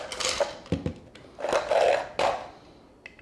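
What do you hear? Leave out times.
Ice cubes poured from a plastic container, clattering into the plastic jar of a BlendJet portable blender.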